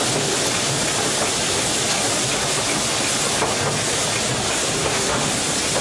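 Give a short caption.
Narrow gauge steam train running slowly: a steady, loud hiss and rumble, with a few faint wheel clicks on the rails.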